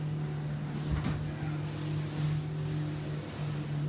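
Boat engine running at a steady drone as the hull rides through rough waves, with washes of water and spray swelling and fading every second or two and a thump a little over a second in.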